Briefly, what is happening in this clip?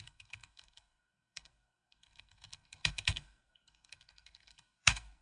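Typing on a computer keyboard in bursts of rapid keystrokes separated by short pauses, with a faint steady high tone underneath.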